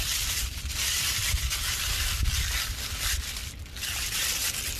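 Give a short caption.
Plastic sauce pouch crinkling as it is squeezed and torn, with broth trickling and splashing into a plastic bowl of noodles. A low rumble runs underneath.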